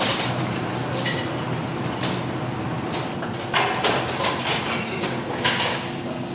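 Clatter of plates and trays being set down and slid along a canteen serving counter: irregular knocks and clinks over a steady low hum.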